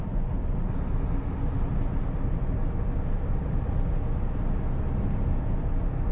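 Steady engine drone and road rumble inside the cab of a Mack truck under way.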